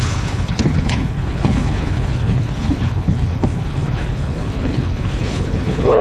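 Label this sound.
animal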